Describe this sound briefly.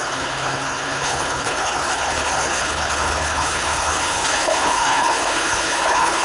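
A 205 series 1000-subseries electric train running and gathering speed: the motor whine rises slowly in pitch over the noise of wheels on rail, growing steadily louder, with a couple of faint clicks.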